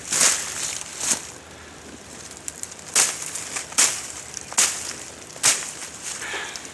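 Brush being cut by hand with a cutting tool: rustling of branches, then four sharp cutting strikes a little under a second apart.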